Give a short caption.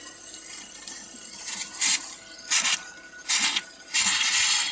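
Pink RV plumbing antifreeze pumped from the camper's sink faucet, pouring into the sink and down the drain to fill the trap for winterizing.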